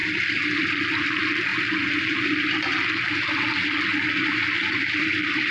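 Eggplant simmering in a thick sauce in a wok: a steady sizzling and bubbling.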